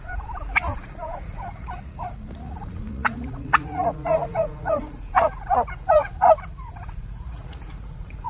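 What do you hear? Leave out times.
Flock of domestic turkeys gobbling, several toms giving rolling gobbles one after another and overlapping, with short lulls between runs.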